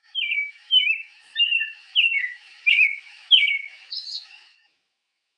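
A backyard bird calling: a string of about eight short whistled notes, each sliding down in pitch, roughly one every two-thirds of a second. The last note is higher and fainter, and the calling stops about four and a half seconds in.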